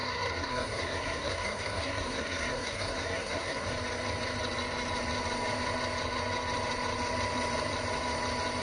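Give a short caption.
Metal lathe running while turning a metal disc: a steady motor and gear hum with several held tones.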